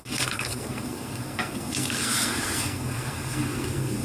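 Handling noise: a few light clicks and some rubbing as a small bent 16-gauge sheet-steel tab is held and positioned against the truck's metal dash, over a steady low hum.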